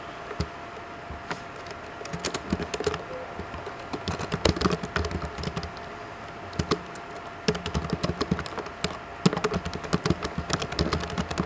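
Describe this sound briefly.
Typing on a computer keyboard.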